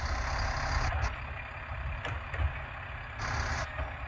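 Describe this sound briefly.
Front-loader garbage truck's diesel engine running as the truck moves along the street, with scattered knocks and clanks.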